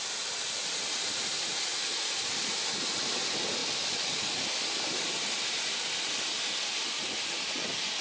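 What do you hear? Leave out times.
Holzmann FKS 400VF-3200 panel saw running free with no cut.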